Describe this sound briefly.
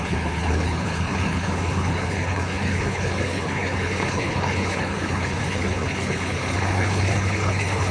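Shantui crawler bulldozer's diesel engine running under load as it pushes a pile of soil.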